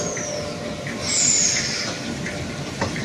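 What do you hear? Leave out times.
Automatic facial tissue film packing machine running in cycles.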